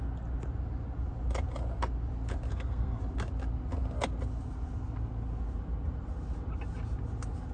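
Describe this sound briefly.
2014 Corvette's 6.2-litre V8 idling steadily, heard from inside the cabin, with a few sharp clicks.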